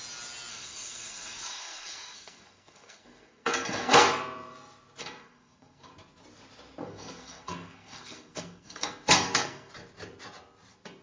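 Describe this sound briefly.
Angle grinder with a flap disc sanding stainless steel sheet in three runs.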